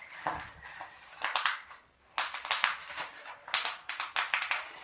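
Clear plastic packaging and bubble wrap crinkling and rustling as they are handled and pulled at, in uneven bursts of crackles with short pauses.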